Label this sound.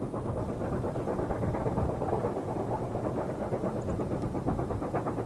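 steam locomotive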